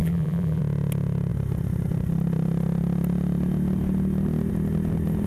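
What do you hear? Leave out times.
Yamaha YZF R125's single-cylinder 125cc four-stroke engine running at a steady cruising speed, heard from on the bike.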